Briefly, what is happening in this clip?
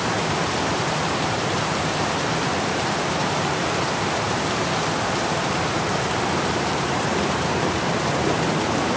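Steady rain.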